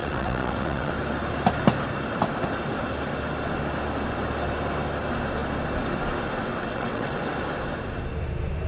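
LHB passenger coaches running along the track, heard from an open coach door: a steady rumble of wheels on rail with rushing air, and a few sharp clicks about one and a half seconds in. Near the end it gives way to a quieter, steady hum inside an air-conditioned coach.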